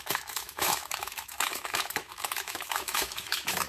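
A thin clear plastic packaging bag crinkling as an action-figure part is pulled out of it: a dense, uneven run of sharp crackles.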